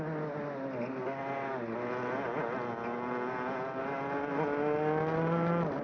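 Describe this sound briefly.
Two-stroke racing kart engine at full throttle, heard from the driver's seat through a lap.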